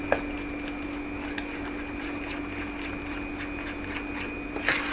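Wire hand whisk mixing cake batter in a steel bowl: faint, irregular clicks and scrapes of metal on metal, with a slightly louder knock near the end, over a steady low hum.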